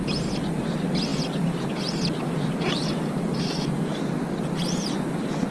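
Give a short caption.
A bird calling outdoors.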